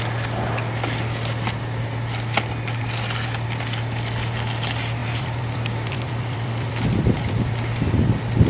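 Rustling and crackling of takeout paper and crispy fried food as hands pick through a Popeyes box, with many small sharp crackles in the first half. A steady low hum runs underneath, and soft low thuds come in near the end.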